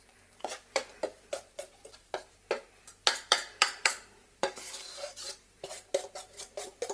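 A fork scraping and knocking against a stainless steel mixing bowl while sticky dough is scraped out of it: an irregular run of sharp metallic clicks and scrapes, some ringing briefly.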